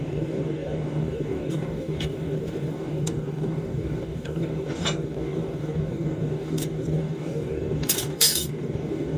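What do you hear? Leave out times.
Hammer blows on a steel punch set into the red-hot head of a pipe tomahawk clamped in a vise. A few scattered strikes come first.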